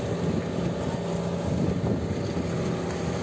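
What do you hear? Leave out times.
Outrigger fishing boat's engine running steadily at a constant pitch, over a hiss of water rushing past the hull.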